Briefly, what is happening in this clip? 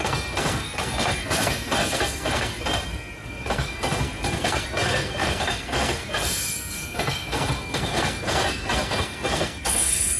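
Freight train rolling past close by.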